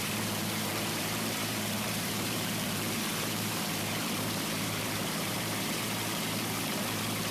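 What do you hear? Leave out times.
Propeller-driven vintage warbird piston engines running loudly on the ground during an engine run, with a low note that beats on and off.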